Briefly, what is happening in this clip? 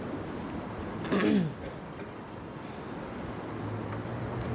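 Steady background noise of a mosque's prayer hall.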